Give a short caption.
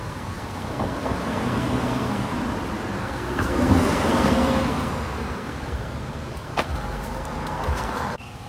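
Boosted Stealth electric skateboard rolling away on asphalt.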